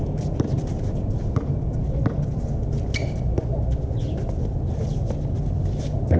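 Outdoor basketball play: scattered short knocks and clicks from the ball and players' shoes over a steady low rumble.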